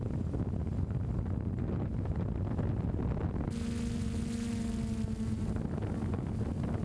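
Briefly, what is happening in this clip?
Hexacopter motors and propellers heard from the onboard camera: a steady, loud buzzing drone with wind noise on the microphone.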